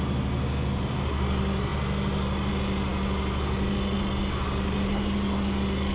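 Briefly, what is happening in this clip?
John Deere 4020 tractor's six-cylinder engine running steadily under load, heard from inside the cab while it tows a chain harrow over the field.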